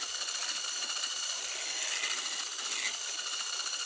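Electric hand mixer running at a steady speed with a high motor whine, its single whisk beater churning cake batter in a plastic bowl.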